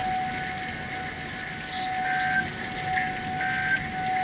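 Heavy thunderstorm rain pouring steadily, with a steady high tone held throughout and a fainter higher tone coming and going three times.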